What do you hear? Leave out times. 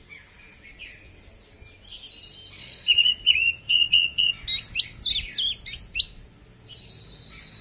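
Oriental magpie-robin (kacer) singing loudly in the fast, sharp 'konslet' style.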